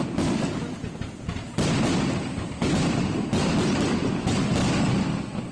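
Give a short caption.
Aerial firework shells bursting in rapid succession.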